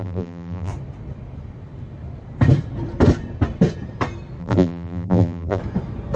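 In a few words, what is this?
train wheels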